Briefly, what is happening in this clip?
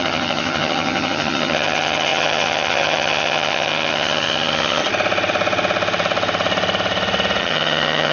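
Four-stroke 6 hp outboard engine running steadily during a test run, its lower unit in a barrel of fresh water; the sound cuts in abruptly and its tone shifts slightly a couple of times.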